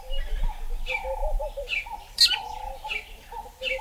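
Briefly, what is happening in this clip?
Wild birds calling.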